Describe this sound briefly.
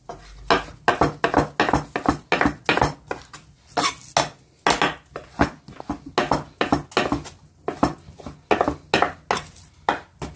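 Knife dicing raw beef into cubes on a wooden cutting board.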